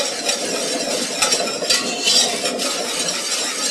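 A spoon stirring sugar and spices into beet juice and vinegar in a stainless steel saucepan. Soft, irregular scrapes and light taps against the pot run over a steady low hiss.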